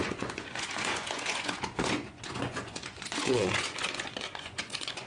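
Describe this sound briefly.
Plastic packaging and bubble wrap crinkling and crackling in irregular bursts as a new 3.5-inch hard drive is unwrapped by hand.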